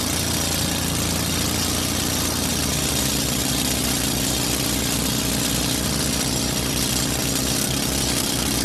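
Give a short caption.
A drill running continuously without stopping: a steady low mechanical drone with a noisy hiss above it.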